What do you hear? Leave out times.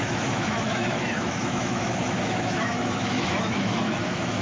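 A 1965 Chevelle SS's engine running steadily as the car drives slowly past, with voices in the background.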